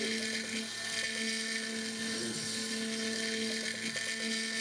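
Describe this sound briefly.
CNC mill spindle running with a small end mill cutting a Stone Hopea burl wood ring blank turned on the fourth axis: a steady high whine over the hiss of cutting.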